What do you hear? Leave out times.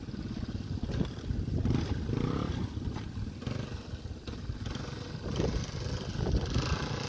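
Dual-sport motorcycle engine running at low speed and being revved in blips over rough dirt.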